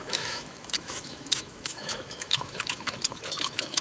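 Close, irregular crackles and clicks of fingers picking apart a charred, fire-roasted fish, mixed with lip-smacking and chewing as it is eaten.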